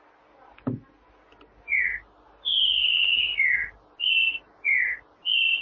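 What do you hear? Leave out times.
A run of about eight clear whistled notes, each short and sliding up or down in pitch.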